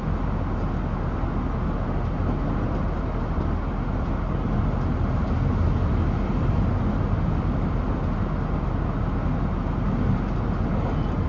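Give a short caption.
Steady running rumble of a JR East GV-E400 diesel-electric railcar heard from inside the passenger cabin, the engine, traction drive and wheels on the rails mixing into one even noise.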